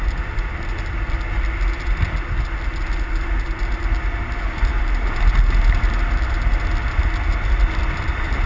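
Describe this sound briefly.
Wind rumbling and buffeting on a bicycle-mounted camera's microphone while riding at high speed, over a steady rush of road and traffic noise with a faint engine drone.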